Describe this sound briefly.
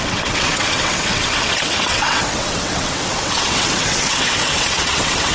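Steady rush of running stream water, with scattered light clicks and crackles from the wood fire and the snail shells being set on the stick grill over it.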